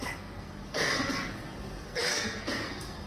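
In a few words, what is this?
cough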